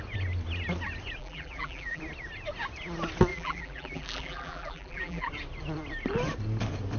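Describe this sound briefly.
Grey francolin chicks peeping constantly: many short, high, falling cheeps in quick succession.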